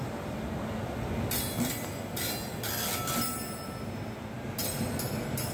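A WAP-7 electric locomotive and its train rolling slowly past with a steady low rumble, broken by several short bursts of high-pitched screech and hiss from the wheels and running gear.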